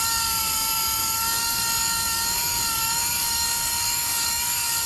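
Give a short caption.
A fishing drone's propellers whining steadily as it carries a sinker and live bait out beyond the surf. The pitch creeps slowly higher.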